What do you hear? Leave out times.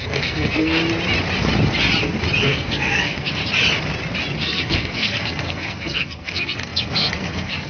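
Small aviary finches chirping busily, with wings flapping as birds flutter about the nest boxes.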